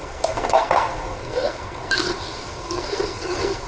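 Metal spatula stirring eggplant pieces in a metal wok, clinking sharply against the pan a few times about half a second to a second in and again after two seconds, over a soft sizzle of the eggplant cooking.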